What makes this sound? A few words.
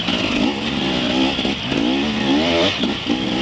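dirt bike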